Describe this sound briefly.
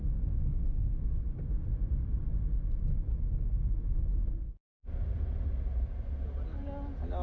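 Low engine and road rumble inside the cab of a 1995 Piaggio Porter minivan as it drives.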